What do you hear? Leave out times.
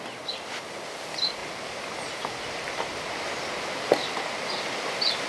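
Outdoor ambience with short high bird chirps several times over a steady background hiss, and soft squishing and tapping of fresh chhena curd being kneaded by hand in a steel plate.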